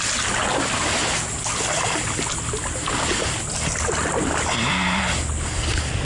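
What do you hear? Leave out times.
Kayak paddle strokes: the blade splashing into the water and water trickling and dripping off it, with faint voices now and then.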